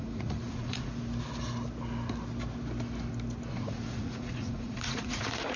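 Soft handling of paper embellishments with a few faint taps over a steady low hum. About four and a half seconds in, louder rustling and crinkling of a paper and plastic sticker sheet being picked up.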